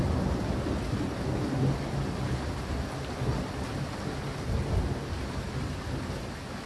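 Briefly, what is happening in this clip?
Steady rain.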